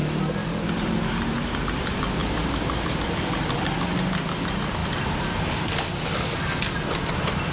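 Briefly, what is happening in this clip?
A motor running steadily with a low, slightly wavering hum, over light clicks and taps.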